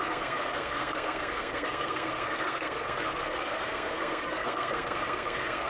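Pot of broth with ham hocks at a rolling boil on a stovetop: a steady bubbling hiss with fine crackling pops.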